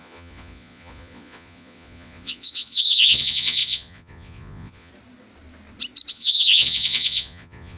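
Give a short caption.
Prenjak tebu (a prinia) calling, a looped lure recording: each call is a high swooping note that runs straight into a fast buzzy trill.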